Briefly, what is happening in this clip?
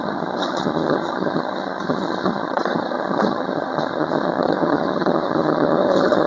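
Alstom Citadis Dualis tram-train running, heard from the driver's cab.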